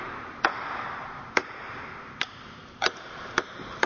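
A plastic ping-pong ball bouncing on plywood stairs: six sharp, light clicks that come quicker and quicker toward the end.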